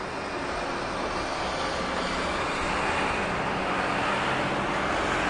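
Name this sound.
road traffic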